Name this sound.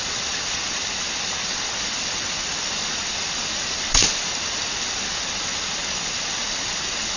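rifle shot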